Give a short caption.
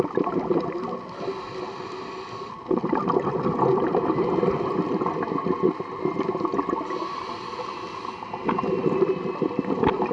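Scuba regulator breathing underwater.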